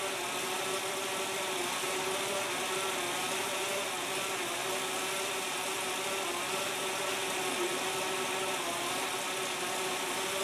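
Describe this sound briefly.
Freshly rebuilt 350 small-block Chevrolet V8 idling steadily on its first run after the rebuild.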